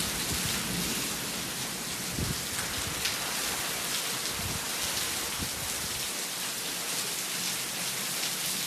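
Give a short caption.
Steady rain falling during a thunderstorm.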